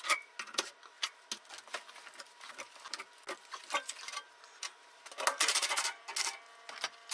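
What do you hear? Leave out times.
Grinding and cut-off discs clinking together and angle grinders knocking against a steel wall rack as they are taken off it one by one.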